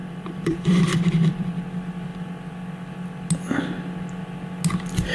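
A pause in a man's speech over a video-call microphone: a steady faint hum with three short sharp clicks and a brief faint breath or mouth sound about half a second in.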